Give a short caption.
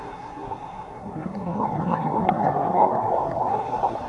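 Muffled underwater water noise picked up by a diving camera.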